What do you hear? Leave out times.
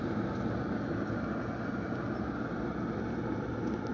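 8 kW 12 V diesel air heater running in its aluminium box.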